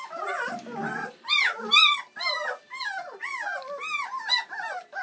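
Bernese Mountain Dog puppies whimpering and squealing: a quick run of short, high-pitched cries that rise and fall, several overlapping, about two or three a second.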